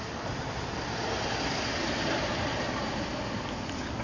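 Road traffic on a city street: a steady noise of passing vehicles that swells a little about halfway through and then eases off.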